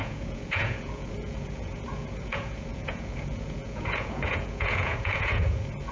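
A metal spoon clicking and scraping as a sticky coconut and condensed-milk mixture is spooned out of a bowl into a parchment-lined tin: a few sharp taps, the loudest about half a second in, then a run of scraping and paper crinkling near the end.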